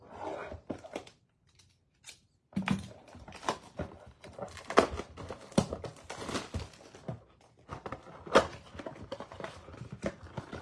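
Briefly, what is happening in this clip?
Plastic wrap crinkling and tearing as a sealed box of trading card packs is opened and the packs are handled.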